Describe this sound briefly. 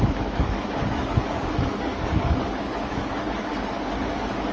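Steady rushing kitchen background noise, with a few soft knocks as cookie dough rounds are set down on a steel baking plate.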